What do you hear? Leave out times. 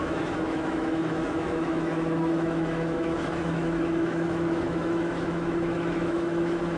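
Hakone Tozan Railway Moha 1-class electric car Moha 107 running on the line, heard from inside the car: the steady hum and whine of its nose-suspended (tsurikake) traction motors and gearing over wheel and track rumble. Several tones in the whine drift slowly in pitch.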